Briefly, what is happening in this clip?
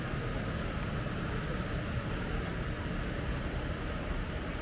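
Steady low rumble of city ambience: a constant hum of distant traffic and machinery, with no distinct events standing out.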